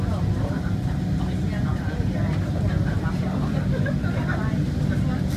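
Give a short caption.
Inside a Kawasaki C151 metro train pulling into a station and stopping: a steady low hum from the train, with passengers talking in the background.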